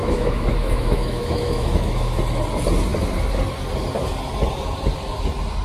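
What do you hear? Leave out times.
ScotRail class 170 Turbostar diesel multiple unit arriving close by.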